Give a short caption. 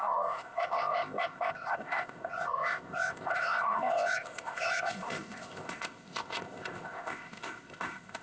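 A flock of geese calling.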